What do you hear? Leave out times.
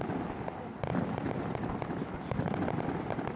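Aerial fireworks: a few scattered pops.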